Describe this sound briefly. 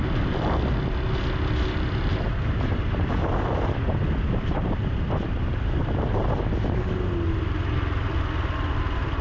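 Honda Super Cub C125's single-cylinder 125 cc engine on the move.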